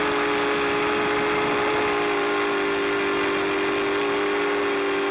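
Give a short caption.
Electric motors and propellers of an FPV quadcopter whining steadily, heard up close from onboard. The pitch rises and dips a little as the throttle changes.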